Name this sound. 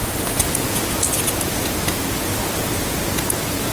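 plastic toy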